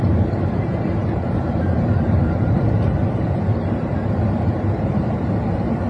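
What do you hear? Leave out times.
Steady low rumble of a car running in traffic, heard from inside its cabin through a phone's microphone.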